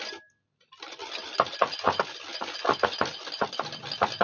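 A spoon stirring mayonnaise-based coleslaw dressing in a bowl, clinking and scraping against the bowl a few times a second, starting about a second in.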